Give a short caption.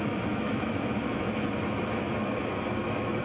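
Gas furnace firing: the burners and inducer fan run with a steady mechanical noise.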